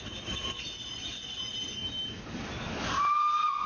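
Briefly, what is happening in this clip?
Steam railway train running.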